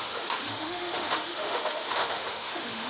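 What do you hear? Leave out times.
Callaloo, smoked turkey and shrimp sizzling in a hot pan while a wooden spatula stirs them, with frequent clicks and scrapes of the spatula against the pan.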